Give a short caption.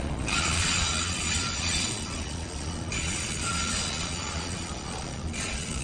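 Freight train of tank cars rolling past: a steady rumble of steel wheels on rail.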